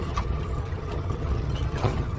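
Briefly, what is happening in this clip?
Motor grader's diesel engine running steadily with a steady high whine over it and occasional knocks.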